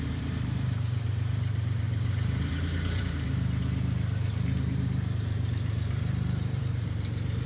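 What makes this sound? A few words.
car engine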